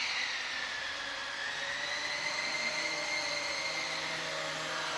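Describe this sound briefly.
Electric ducted fans of a radio-controlled Airbus A310 model spooling up in a sudden surge to a high whine.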